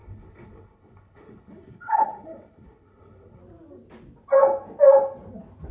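A dog barking: a single bark about two seconds in, then two louder barks in quick succession near the end.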